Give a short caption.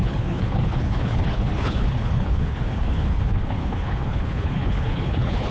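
Steady city street traffic mixed with the low running of a suburban electric train crossing the railway viaduct overhead.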